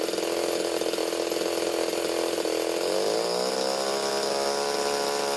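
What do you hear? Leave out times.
RCGF 15cc Stinger single-cylinder two-stroke petrol model-aircraft engine running steadily at top-end throttle, driving its propeller. Its fuel line is disconnected and it runs out of fuel.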